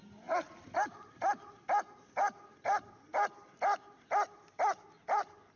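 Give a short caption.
German shepherd dog barking at the protection helper in a hold-and-bark.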